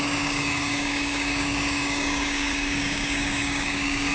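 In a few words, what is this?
leaf blower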